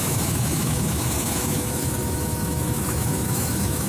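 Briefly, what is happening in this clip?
Threshed perilla seeds poured in a steady stream into a basin, a continuous hiss, with wind rumbling on the microphone.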